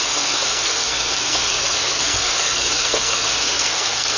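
Beef steaks sizzling steadily in a hot frying pan as they sear. Near the end, a few faint crackles and ticks as salt is shaken over the meat.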